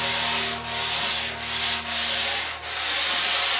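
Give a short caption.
Hand-sanding a foam surfboard blank: the abrasive rasps along the board in repeated strokes with short breaks between them.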